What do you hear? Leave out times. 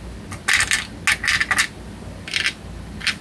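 Irregular small metallic clicks and light clinks of Abloy Exec lock discs being picked up and set down with tweezers on a disc tray, a few ringing briefly.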